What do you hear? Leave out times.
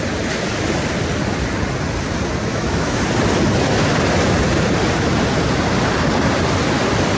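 Mediterranean sea waves breaking on a beach.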